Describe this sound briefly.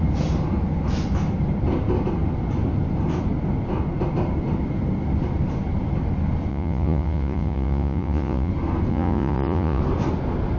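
Tram running along the track, heard from inside the car.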